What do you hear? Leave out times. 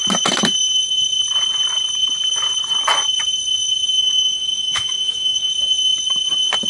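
A steady high-pitched whine, two pure tones, holds under scattered sharp knocks, taps and dry rustles from hands working bunched dry bamboo strips, a plastic water bottle and a knife.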